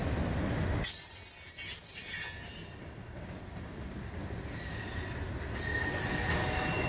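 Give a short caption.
Freight train covered hopper cars rolling past, steel wheels squealing on the rail in short high-pitched squeals over a steady rumble.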